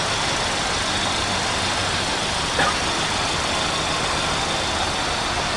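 Steady background road traffic noise with a faint low hum, and a brief faint squeak about two and a half seconds in.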